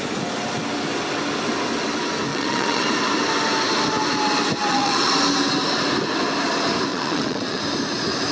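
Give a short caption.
Bombardier Flexity 2 trams running past on street track. A steady hum and a falling whine come as a tram goes by, along with high squealing from the wheels on the rails.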